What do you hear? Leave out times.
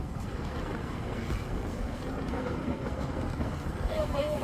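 Outdoor street ambience: a steady low rumble.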